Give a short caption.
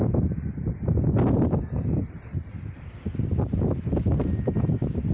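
Wind buffeting the microphone: a loud low rumble that swells and drops in uneven gusts.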